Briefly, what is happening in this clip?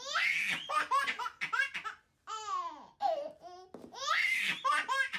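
Baby laughing in about five bursts of giggles and belly laughs, with short pauses between them.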